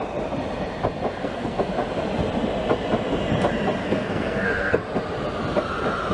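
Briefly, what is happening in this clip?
Oslo Metro train running past at close range, its wheels clacking repeatedly over rail joints and points.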